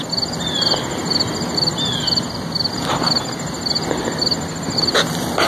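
Insects chirping in a regular train of short high pulses, about two a second, over quiet field ambience, with two short knocks near the end.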